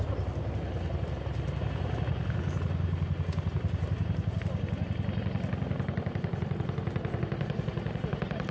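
Boeing CH-47J Chinook tandem-rotor helicopter hovering: its rotors beat in a rapid, even pulse over a deep steady rumble. The blade beat grows sharper in the last few seconds.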